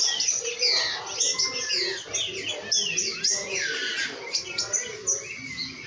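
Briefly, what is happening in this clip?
Caged green-winged saltators (trinca-ferro) singing and calling in a warm-up, stirred up by hearing each other: a dense, continuous stream of quick descending chirps and whistled notes.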